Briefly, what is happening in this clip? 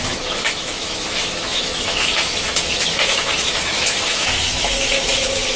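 Fish laid on a banana leaf frying in a hot pan, with a steady sizzle and scattered crackling pops.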